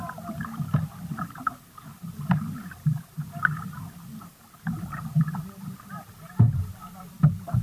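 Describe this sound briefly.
A double-bladed paddle dipping and pulling through the water, driving a small wooden outrigger canoe, with water sloshing and slapping around the hull and a few sharp knocks.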